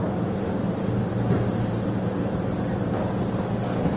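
Steady low hum with an even hiss of room noise, with no distinct events.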